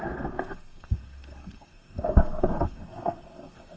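Scuba diver breathing through a regulator underwater: a hissing inhale at the start, then a loud, rumbling bubble exhale a little past the halfway mark.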